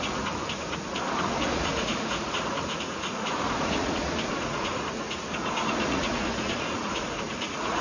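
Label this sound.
rowing machine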